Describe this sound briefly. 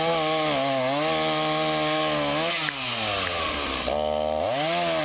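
Stihl two-stroke chainsaw cutting through a fallen tree limb. The engine runs at high revs.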